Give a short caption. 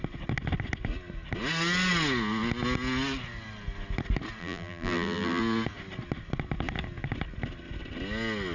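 Yamaha YZ125 single-cylinder two-stroke dirt bike engine being ridden, its revs climbing and dropping several times as the throttle is worked, with many sharp knocks and clatters mixed in.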